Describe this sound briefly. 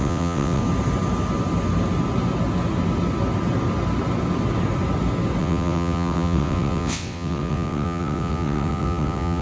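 NJ Transit ALP-46A electric locomotive standing at the platform, its blowers and electrical equipment running as a steady noise with a low hum and a high whine.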